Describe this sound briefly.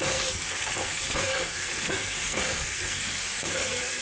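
Raw potato strips and sliced onion sizzling in hot oil in a metal kadai, just added and being stirred. A spatula scrapes and knocks against the pan several times over the steady sizzle.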